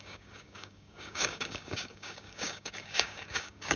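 Pages of a small booklet made of dried tea bags rustling and crackling as they are handled and turned by hand, in a run of short, crisp rustles starting about a second in.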